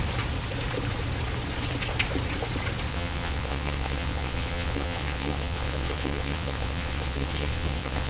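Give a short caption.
Steady rain: an even hiss with many small scattered drop ticks.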